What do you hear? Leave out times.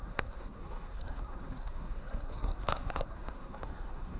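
Riding noise from a camera carried on a bicycle along an asphalt path: a steady low rumble of wind and tyres.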